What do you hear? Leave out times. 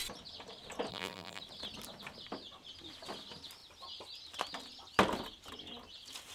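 Chickens clucking and calling.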